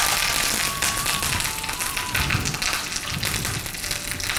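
Fresh curry leaves sizzling and crackling in hot coconut oil with mustard seeds and dals in a small pan: a South Indian tempering (thalipu) being fried. The spatter is loudest right as the leaves go in and settles to a steadier crackle.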